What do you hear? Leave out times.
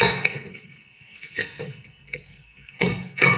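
Sharp metal clicks and taps as small parts are fitted by hand onto a Renault Energy engine block during reassembly. A few scattered clicks come first.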